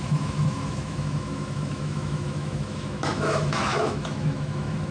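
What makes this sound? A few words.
dishes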